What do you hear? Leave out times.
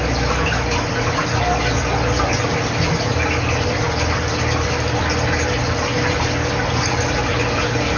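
Canary splashing and fluttering in a shallow metal dish of water, with small splashes and drips over a steady background hiss and low hum.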